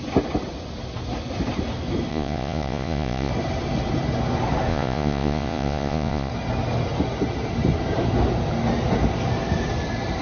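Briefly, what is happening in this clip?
Train running on the rails.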